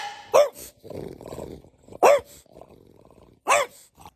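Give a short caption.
French bulldogs vocalising in wavering, howl-like calls and short sharp yelps.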